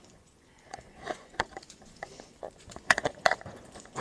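Irregular light clicks and small knocks as a body camera is picked up off the floor and handled, sharpest a little after three seconds in.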